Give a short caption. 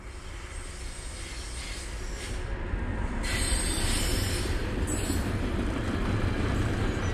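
Freight train of covered sliding-wall wagons rolling past close by: a steady rumble with the clatter of the wheels on the rails.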